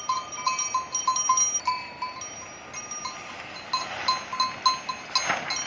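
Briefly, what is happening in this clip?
Livestock bells on a flock of sheep jingling and clanking, several bells at a few steady pitches ringing irregularly throughout.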